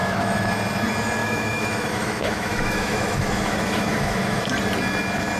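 Desktop 3D printer running a print: a faint, steady hum of its fans and motors, with one small click about two and a half seconds in.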